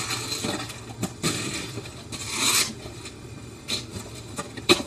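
Cardboard robot costume and props scraping and rubbing as the wearer moves, with scattered knocks, a longer rasping scrape about halfway through and a sharp click near the end.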